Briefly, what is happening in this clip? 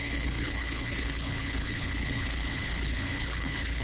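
Radio-controlled model helicopter in flight, heard from a camera mounted on the helicopter itself: a loud, steady drone of motor and rotors with a rough low rumble and a high whine that wavers slightly in pitch.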